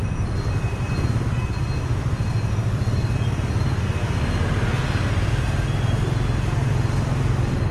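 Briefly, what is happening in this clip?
Steady low rumble of riding through dense city scooter traffic: engine and road noise from the ride, mixed with the surrounding motorbikes and cars.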